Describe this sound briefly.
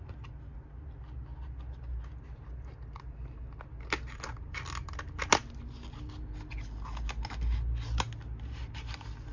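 A small cardboard toy-car box being handled and opened by hand.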